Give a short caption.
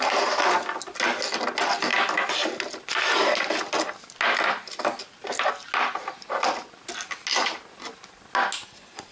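Plastic jet torch lighters being handled and set down on a wooden table: a run of irregular clicks, knocks and clatter.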